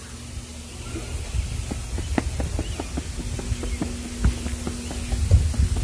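Footsteps on a concrete sidewalk, a scatter of short soft ticks about two a second, over a low rumble of wind and handling on a phone microphone, with a faint steady hum beneath.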